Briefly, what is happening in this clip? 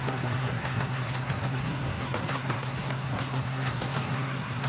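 Amusement-park ride-on train running along its track: a steady low locomotive engine drone with irregular clicks and rattles from the wheels and cars.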